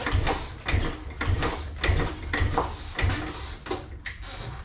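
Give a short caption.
Irregular clunks, knocks and rattles from a motorcycle being handled as it is readied for kick-starting, the engine not yet running.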